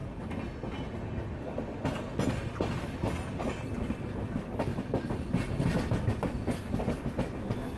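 Passenger train coaches rolling out of the station, with irregular clatter of wheels over rail joints and points, heard through an open coach door. About seven and a half seconds in, a high, steady wheel squeal sets in, typical of wheel flanges rubbing the rail through points or a curve.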